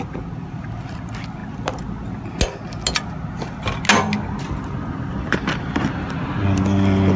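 Sharp metallic clicks and knocks of tools and hardware handled against a streetlight fixture's sheet-metal mounting plate and ballast, the loudest about four seconds in. A low steady hum with several even tones sets in near the end.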